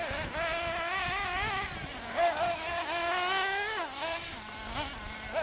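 Small engine of a radio-controlled off-road buggy revving up and down under throttle. Its high pitch climbs and wavers, then drops sharply a little under four seconds in as the throttle is let off.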